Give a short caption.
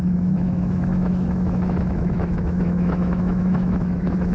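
Motorcycle engine running at steady highway speed under loud wind noise on the microphone.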